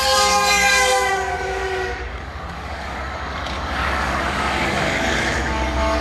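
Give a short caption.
Semi-truck air horns sounding long, overlapping blasts, several at once, some dropping in pitch as the trucks pass, over the low rumble of heavy highway traffic.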